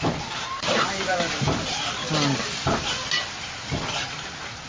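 A metal spatula scrapes and stirs duck curry in a black iron kadai, with a run of scrapes against the pan about every half second to a second. The curry sizzles underneath.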